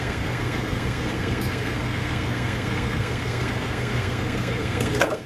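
Steady motor hum from grooming-room equipment. About five seconds in there is a single sharp bump or rub, then the level dips briefly.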